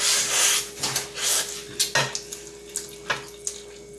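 A person slurping instant noodles straight off a tray with the mouth: wet sucking slurps in the first second and a half, then a few wet smacking clicks, quieter toward the end.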